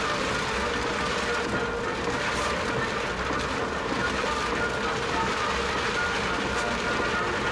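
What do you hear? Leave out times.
Steady hiss of rain and tyre spray on a wet road, heard from inside a moving car's cabin.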